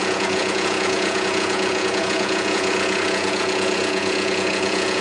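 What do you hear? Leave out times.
An old wood lathe running at a steady speed with a constant mechanical hum and rattle, while a skew chisel is worked along a spinning ash spindle.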